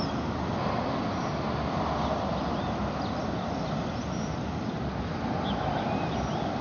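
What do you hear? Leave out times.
Steady outdoor rumble that holds level throughout, with small birds chirping high above it.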